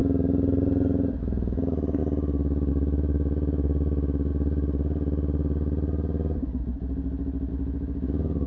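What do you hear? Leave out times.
Kawasaki Ninja 400's parallel-twin engine running as the bike pulls away and rides at low speed.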